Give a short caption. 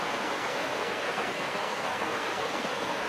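Waterfall water rushing in a steady roar-like hiss, with no rhythm or pitch.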